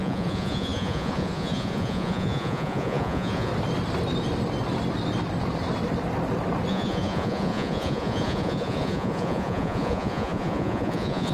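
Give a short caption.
Yamaha WaveRunner personal watercraft engines running at idle or low speed, a steady drone.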